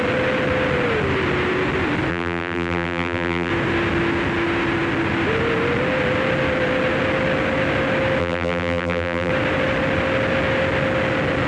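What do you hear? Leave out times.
Harsh noise wall.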